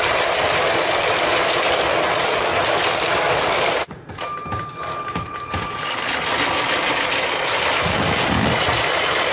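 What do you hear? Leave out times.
Long Lego 60197 passenger train running on plastic Lego track: a steady rolling rattle of many plastic wheels with the electric train motors whirring, swelling as the train passes close, with a few soft knocks.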